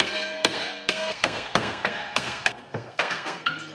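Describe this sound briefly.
Hammer beating a sheet-metal plate clamped in a bench vise to bend it over into a bracket.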